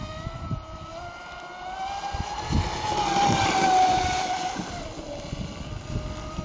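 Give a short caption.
Cyber Storm 33 electric mono-hull RC boat running flat out on 4S LiPo power.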